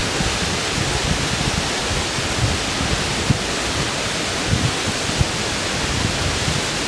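Mountain stream cascading over boulders: a steady rush of white water.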